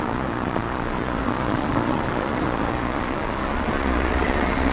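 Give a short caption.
Street ambience of light town traffic: cars passing and a steady hum of road noise.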